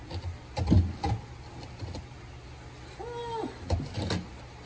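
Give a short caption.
Dry porous reef rock knocking and scraping against the rim and walls of an acrylic aquarium as it is tried at different angles, a few separate knocks over a steady low hum.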